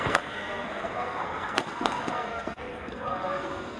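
Badminton rally: racket strings hitting a shuttlecock back and forth, with sharp cracks about a third of a second in and again near two seconds in.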